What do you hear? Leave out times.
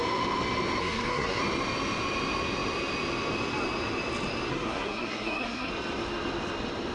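Two coupled ES1 'Lastochka' (Siemens Desiro RUS) electric multiple units accelerating away from the station.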